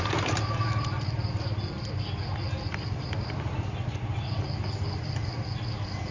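Small clicks and taps of hands and a small screwdriver working on an opened smartphone's frame, the loudest about half a second in. Under them run a steady low hum and a regular high-pitched pulsing, several pulses a second, that pauses briefly in the middle.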